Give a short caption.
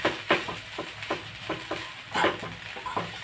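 Drumstick (moringa) leaves stir-fried in a kadai: stirring strokes scrape and tap against the pan in irregular scrapes and clicks over a light sizzle.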